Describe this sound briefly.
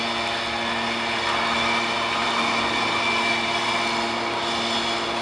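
Hydraulic power unit of a 200-tonne scrap metal baler running steadily: a 37 kW electric motor and pump hum with a steady whine while the hydraulic cylinder moves the lid.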